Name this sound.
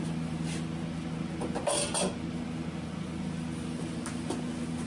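steel bar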